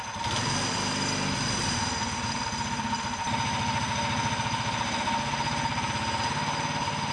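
Predator Ghost 212cc single-cylinder four-stroke racing engine running at low speed on a dyno, a fast steady firing beat. The engine is brand new, on its first run with break-in oil.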